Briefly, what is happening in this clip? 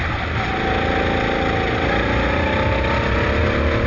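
Four-stroke kart engine heard on board.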